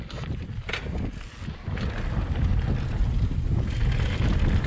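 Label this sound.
wind noise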